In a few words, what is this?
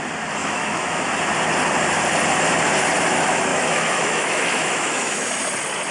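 diesel train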